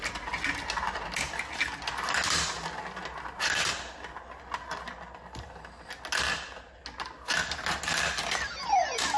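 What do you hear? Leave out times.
Plastic balls of a VTech Marble Rush toy marble run rolling and clattering along plastic track, swirling around a funnel and dropping into a collector tray.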